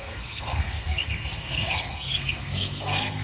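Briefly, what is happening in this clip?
Several birds chirping and singing, with quick overlapping chirps and a series of lower repeated calls, and a low steady hum underneath.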